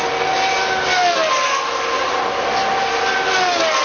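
Open-wheel single-seater race cars running flat out down a straight. Their high, pitched engine notes hold, then fall as each car passes, twice.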